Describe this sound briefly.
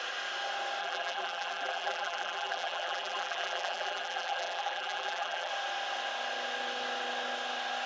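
Milling machine running a 60-degree dovetail cutter through a steel blank, taking a light cut to form ratchet-wheel teeth. The sound is a steady cutting noise with a constant whine.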